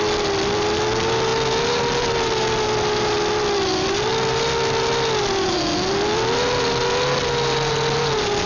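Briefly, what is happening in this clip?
FPV quadcopter's brushless motors and propellers whining in steady forward flight, over a loud rushing noise.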